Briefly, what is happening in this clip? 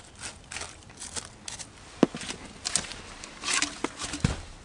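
Stick scratching and stirring through a bed of dry campfire ash.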